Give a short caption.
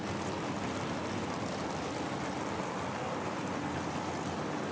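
A field of dirt-track modified race cars' V8 engines running at speed around the oval. It is a loud, steady, dense engine drone with no single car standing out.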